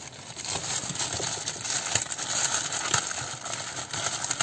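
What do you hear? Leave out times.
Clear plastic bag crinkling and rustling as it is opened and handled and the car stereo's wiring-harness plugs are pulled out.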